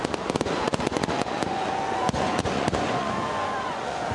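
Fireworks salute: many shells bursting in quick succession with sharp cracks, thinning out after about three seconds. Long, wavering whistles sound over the bursts.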